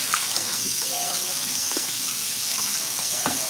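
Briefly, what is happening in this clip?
Kitchen tap running steadily into the sink while chicken breasts are rinsed under it.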